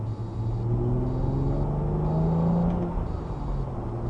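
Car engine and road noise heard from inside the cabin. The engine note rises as the car accelerates, then drops back about three seconds in.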